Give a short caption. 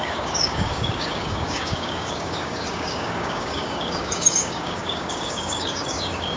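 Small aviary finches calling: many short, high chirps scattered throughout, with some fainter trills, over steady outdoor background noise.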